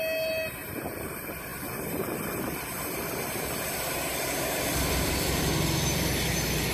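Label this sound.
freight train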